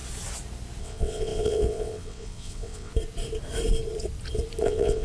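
Handling and fitting of self-adhesive 3D foam wall panels: irregular short scrapes, rubs and knocks. The sharpest knock comes about four and a half seconds in.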